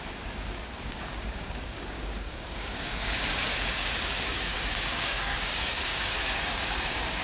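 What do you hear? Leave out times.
Pork sizzling on a wire grill over a wood fire.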